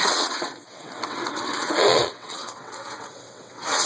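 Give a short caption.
Plastic toy trains and track being handled and pushed along, in a series of short rustling, scraping bursts.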